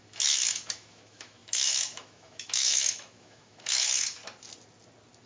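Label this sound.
ratchet wrench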